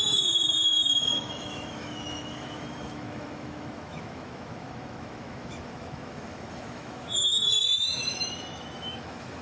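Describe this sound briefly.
X2000 passenger train's brakes squealing high-pitched as it slows to a stop.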